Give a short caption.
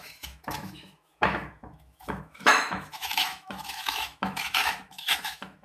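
Metal spoon scraping the seeds and soft pith out of the inside of a halved winter melon.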